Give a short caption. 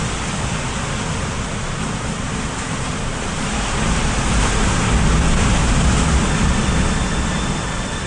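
Wind and sea water rushing past a moving boat, with wind buffeting the microphone.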